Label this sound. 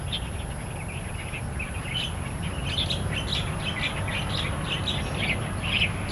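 songbird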